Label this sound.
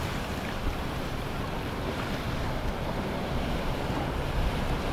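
motor boat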